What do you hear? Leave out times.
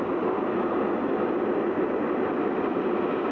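AV-8B+ Harrier II's Pegasus turbofan running steadily and loudly as the jet hovers on its downward-vectored nozzles.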